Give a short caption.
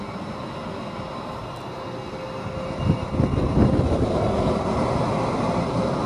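F-22A Raptor's twin Pratt & Whitney F119 turbofans at taxi power.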